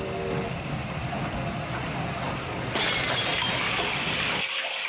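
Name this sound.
crash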